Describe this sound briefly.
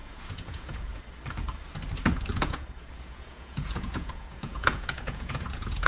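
Typing on a computer keyboard: faint, irregular runs of keystroke clicks with short pauses between them, over a steady low hum.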